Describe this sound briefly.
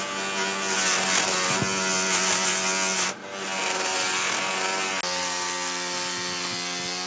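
Handheld power tool spinning a yellow brush wheel on a long shaft, scrubbing the rough surface of an old wooden railway sleeper.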